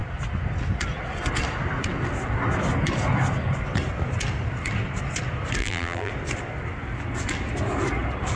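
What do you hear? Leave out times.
Rubber handball rally: sharp slaps of the ball hitting the concrete court and wall at irregular intervals, with shoe scuffs, over a steady low rumble and distant voices.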